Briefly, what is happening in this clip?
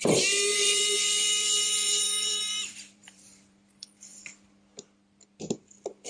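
A small electric motor tool whining steadily in bursts.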